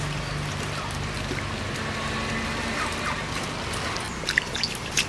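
Wooden spatula knocking a few times against an aluminium cooking pot near the end, over a steady outdoor background hiss.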